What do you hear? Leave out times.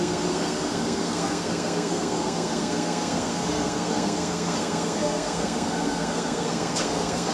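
Manchester Metrolink T68 tram heard from inside the car while running: a steady rumble with a constant low hum.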